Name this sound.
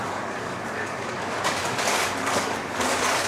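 paper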